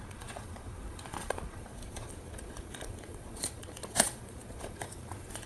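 Fingers picking and tapping at the flap of a small cardboard card box that is hard to open: faint scattered clicks and scrapes, with one sharper click about four seconds in.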